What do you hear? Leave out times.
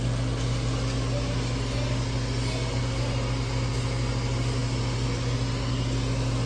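A steady low mechanical hum runs throughout.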